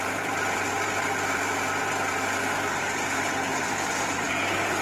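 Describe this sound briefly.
Kubota diesel engine of a Wood-Mizer portable band sawmill running steadily.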